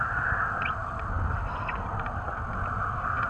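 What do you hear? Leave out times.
Wind rushing over a camera microphone while kiteboarding, with a low rumble and a steady, wavering whine running through it.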